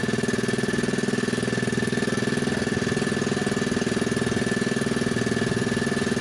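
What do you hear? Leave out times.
Small boat engine running steadily at a constant speed, with an even high whine over its drone.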